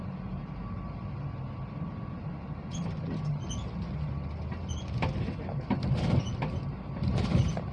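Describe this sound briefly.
Steady engine and road noise inside a moving vehicle's cabin.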